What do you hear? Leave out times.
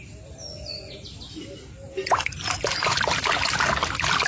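Birds chirping and calling throughout, over a steady high-pitched whine.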